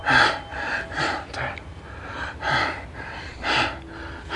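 A bedridden man breathing with effort: a run of short, irregular gasping breaths, the laboured breathing of shortness of breath.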